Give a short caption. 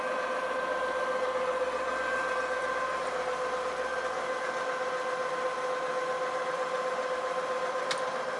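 Pornitz PUN 2 universal milling machine running, its motor and gearbox giving a steady hum with a constant whine.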